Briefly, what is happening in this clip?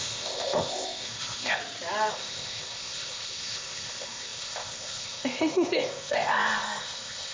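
Electric blender running as it blends a protein shake.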